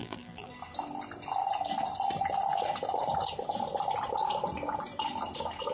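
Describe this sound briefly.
Water pouring in a thin stream from the spout of a Yixing clay teapot into a glass pitcher, splashing into the water already inside.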